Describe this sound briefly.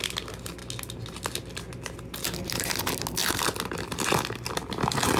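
Hands tearing open and crumpling a Topps Heritage baseball card pack wrapper.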